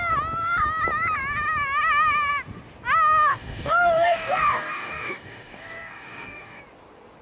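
A child's high-pitched squeals and wordless yells while sledding downhill. First comes one long wavering squeal, then a few shorter, louder shrieks, growing fainter toward the end.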